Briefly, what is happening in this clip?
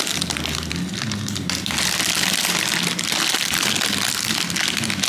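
Crinkling and rustling of something being handled, in irregular bursts with sharp clicks.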